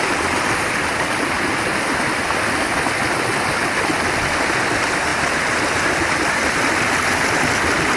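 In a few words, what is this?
creek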